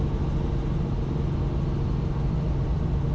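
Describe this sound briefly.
Helicopter in flight: a steady, loud drone of turbine and rotors with a constant low hum underneath.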